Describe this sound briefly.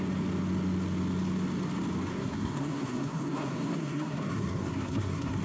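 Kubota DC-70 combine harvester's diesel engine running steadily at working speed while the machine cuts rice.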